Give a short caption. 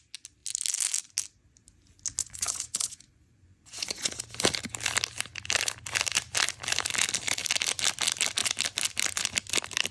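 Candy packaging handled by hand: bursts of sharp plastic clicks and rattles as a plastic bottle of Mentos Pure Fresh chewing gum is opened and pellets are tipped into a palm.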